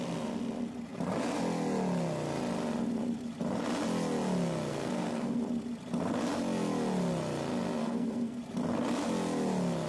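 Motorcycle engine on a sidecar outfit being blipped, each rise in revs followed by the revs falling back. It happens four times, about every two and a half seconds.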